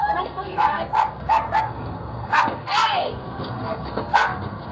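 A guard dog barking repeatedly, about a dozen short barks in quick runs, heard through a doorbell camera's microphone.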